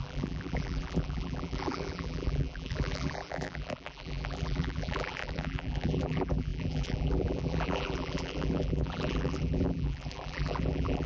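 Wind buffeting the microphone: a loud, gusty rumble that rises and falls unevenly.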